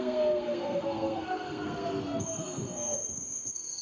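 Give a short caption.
A train slowing down: a whine of several tones falls steadily in pitch.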